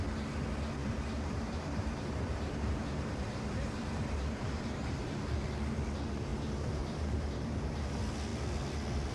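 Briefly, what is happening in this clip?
Single-engine turboprop jump plane running steadily close by, a loud, even engine and propeller noise with a low hum underneath.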